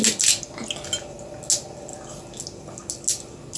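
Boiled crab shells being cracked and picked apart by hand: a quick run of sharp, crackling clicks at the start, then single snaps about one and a half and three seconds in, with wet, squishy eating sounds.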